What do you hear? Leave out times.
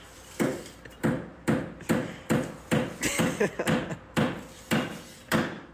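A small hand-held tool rapped over and over.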